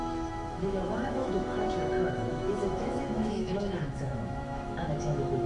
Alexandria International Airport - Alexandria International Airport Departure Lounge
Waiting, watching television in the departure lounge at Alexandria International Airport.
19 March 2008